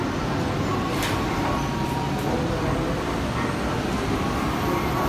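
Double-decker Shinkansen bullet train moving slowly along the platform: a steady low rumble and hiss of the train gliding past, with one sharp click about a second in.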